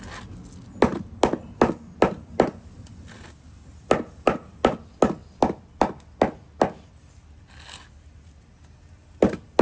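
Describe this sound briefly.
Hammer pounding a piece of sun-dried stingray on a wooden block.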